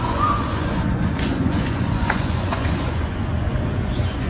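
Aerosol spray can hissing in a long continuous burst that cuts off about three seconds in, with a few light knocks.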